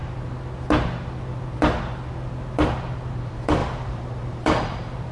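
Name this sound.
hammer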